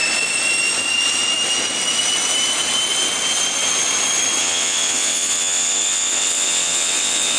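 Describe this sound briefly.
Gloster Meteor T7's turbojet engines running on the ground.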